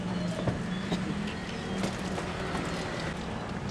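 A steady low engine hum within street traffic noise, with a few light knocks about one and two seconds in.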